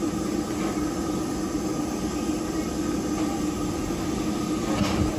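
Steady hiss and hum of a steam train standing at the platform, with one sharp knock about four and a half seconds in.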